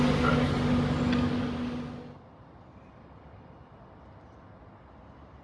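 A red LNER electric train running past at close range: steady rail and running noise with a low hum. It cuts off abruptly a little over two seconds in, leaving a low, steady station background.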